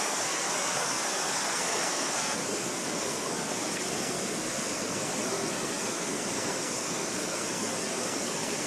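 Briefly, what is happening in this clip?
Loud chorus of cicadas, a steady high-pitched shrill, over a broad rushing noise.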